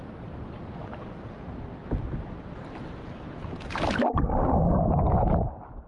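Rushing whitewater and wind on the microphone as a kayak runs a rapid. About three and a half seconds in there is a loud splash, followed by a loud, muffled rush of water for over a second before it eases.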